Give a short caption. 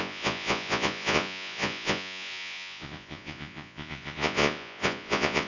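100-shot, 1.2-inch firework cake (TXB555) firing.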